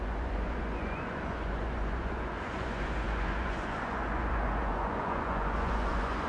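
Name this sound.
vehicle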